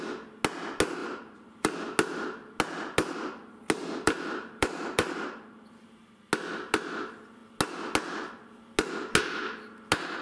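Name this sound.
hammer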